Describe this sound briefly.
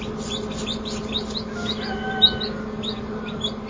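Newly hatched chicks peeping inside an egg incubator over the incubator's steady hum.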